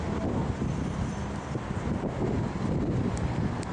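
A Boeing 767-300 freighter's twin jet engines at takeoff thrust, heard from behind the aircraft: a loud, steady roar with a heavy low rumble as it rotates and lifts off.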